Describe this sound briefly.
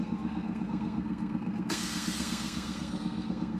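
Pickup truck engine idling steadily.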